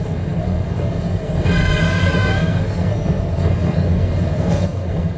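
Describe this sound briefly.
Running noise of a SEPTA Market-Frankford Line Adtranz M-4 subway car heard from inside the car's end vestibule.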